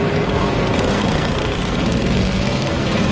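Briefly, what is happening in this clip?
A long procession of small two-stroke mopeds riding past one after another, many engines running at once in a steady, overlapping buzz, with engine notes rising and falling as riders pass and change throttle.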